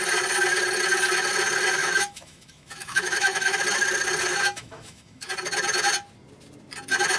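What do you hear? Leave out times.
A round file rasping back and forth inside a bolt hole of a steel bracket clamped in a bench vise, enlarging the hole into a slot for the bolt. The steel rings with steady tones under the strokes, in one long bout and three shorter ones with brief pauses between.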